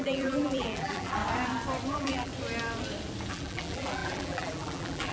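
Restaurant din: several people's voices talking over one another, with scattered clinks of dishes and cutlery over a steady hiss of background noise.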